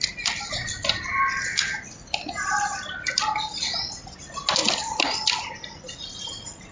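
Small serrated knife cutting peeled raw jackfruit into small pieces: scattered sharp clicks and crunches as the blade goes through the fruit and the pieces drop into a plastic basket, with a quick run of them about five seconds in.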